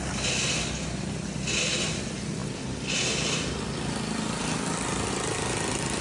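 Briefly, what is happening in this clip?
A steady low engine-like rumble.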